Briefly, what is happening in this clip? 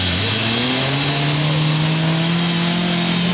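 Engines of a stuck pickup truck and a small 4x4 towing it on a strap, both revving hard. The pitch rises and falls again and again as the drivers work the throttles.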